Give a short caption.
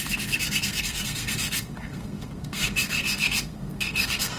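600-grit sanding sponge rubbed lightly back and forth over a CA-glue-filled seam on a plastic model aircraft wing's leading edge, a fast, fine scratching.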